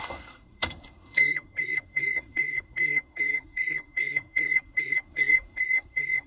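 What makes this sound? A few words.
car warning chime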